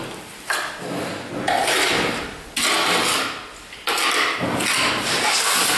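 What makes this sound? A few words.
plastering trowel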